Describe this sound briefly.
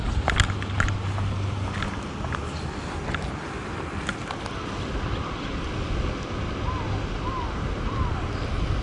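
Wind buffeting the microphone: a steady low rumble.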